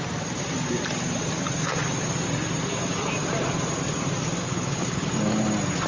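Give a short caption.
Steady high-pitched insect drone, with a few faint clicks.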